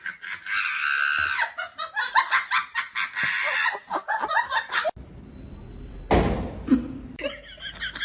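Hearty laughter in quick, rapid bursts. After a sudden cut comes a single loud thump, then a fast run of short repeated pitched sounds.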